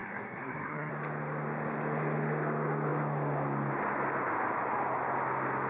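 A low, steady mechanical drone that drops slightly in pitch about four seconds in, with a hiss swelling up over the second half.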